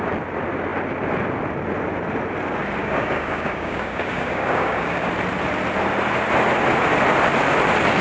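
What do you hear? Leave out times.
Heavy wind noise buffeting the microphone of a helmet-mounted Contour action camera at road speed on a motorcycle, muffled by a furry MicroMuff windshield but too strong for it to mask out.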